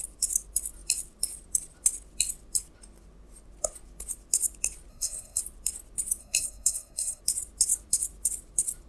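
A deck of tarot cards being shuffled by hand, each card flicking off the deck with a crisp snap, about three to four a second, with a short softer stretch in the middle.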